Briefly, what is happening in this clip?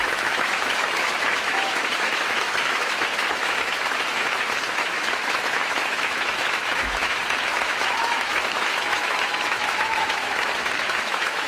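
Large audience applauding.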